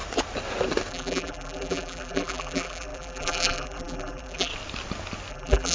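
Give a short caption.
Close-miked crunching and chewing of Oreo chocolate sandwich cookies, many small crisp crunches with wet mouth sounds.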